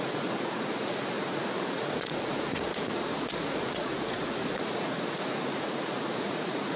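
Steady rushing noise, with a few sharp clicks or pops between about two and a half and four and a half seconds in.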